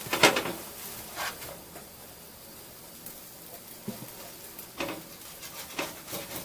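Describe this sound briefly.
Bread rolls toasting on a hot griddle with a faint steady sizzle, over which come scattered clicks, taps and scrapes as the rolls are handled and buttered with a silicone spatula.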